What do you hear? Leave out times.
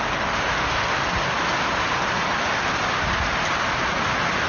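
Steady rain falling on a paved yard, walls and garden plants, an even hiss.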